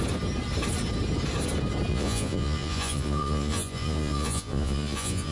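Large metal lathe turning a steel tube, the tool bit cutting into the spinning workpiece. It makes a dense rumble with a rhythmic clatter about twice a second and a thin steady whine.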